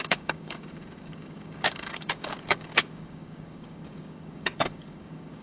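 Sparse light clicks and metal taps from hold-down clamps, a hex key and aluminum plates being handled and set down on a perforated steel table, in small clusters with quiet between.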